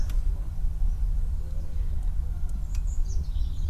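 Steady low outdoor rumble on the microphone, with a faint click just after the start and a few faint high bird chirps near the end.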